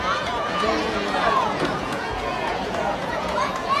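Indistinct chatter of many overlapping voices from a sideline crowd of spectators, with no single clear speaker.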